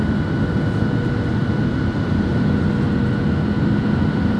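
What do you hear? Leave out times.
Steady roar of a jet airliner's engines and rushing air, heard inside the cabin as it descends to land, with a faint steady whine on top.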